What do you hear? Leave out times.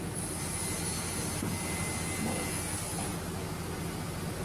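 Steady mechanical hum and noise of workshop machinery running.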